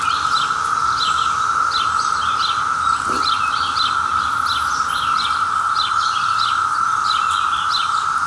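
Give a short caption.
A dense chorus of Brood X periodical cicadas: a steady, unbroken droning whine, with birds chirping repeatedly over it.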